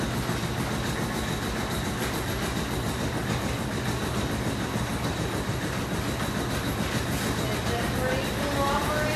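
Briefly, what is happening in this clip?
Gristmill machinery running while grinding corn: a steady rumble with a fast, even clatter from the turning drive and millstone.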